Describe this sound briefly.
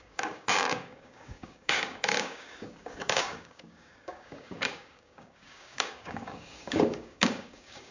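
A laminated softwood 2x4 workbench apron being fitted down over the tops of the leg frames: a series of irregular wooden knocks, bumps and short scrapes as the timber is worked onto a snug joint.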